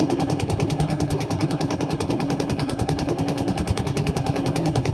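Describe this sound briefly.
Motorboat engine running steadily while the boat is under way: an even, rapid pulsing hum of several steady tones.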